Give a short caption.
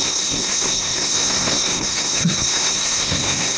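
Steady chorus of night insects, crickets chirring in several high bands without a break. Faint scattered low sounds lie under it.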